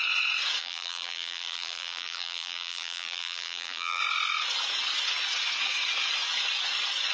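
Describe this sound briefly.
A loud chorus of pond frogs calling at night: a dense, unbroken background of calls.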